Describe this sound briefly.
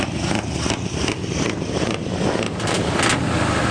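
Heavy truck diesel engine running loud through open exhaust pipes, revved in repeated bursts.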